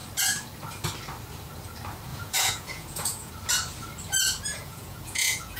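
Zebra finches giving short calls, about seven faint chirps at irregular intervals.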